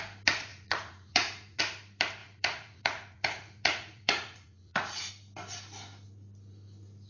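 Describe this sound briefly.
Chef's knife chopping a tomato on a wooden cutting board.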